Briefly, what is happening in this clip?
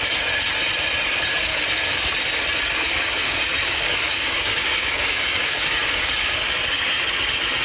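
Walk-behind rotary tiller's small engine running steadily under load while its tines churn through stony soil.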